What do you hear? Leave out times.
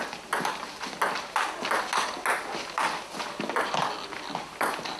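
Table tennis ball struck back and forth in a doubles rally.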